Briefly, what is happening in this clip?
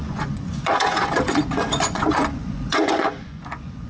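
Broken metal engine parts clinking and rattling as a hand digs through the debris in an oil pan: the shattered connecting rod and piston pieces of a blown engine.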